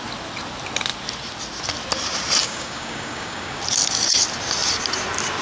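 A cat crunching dry kibble from a plastic tub: scattered crisp crunches and clicks, the loudest cluster about four seconds in.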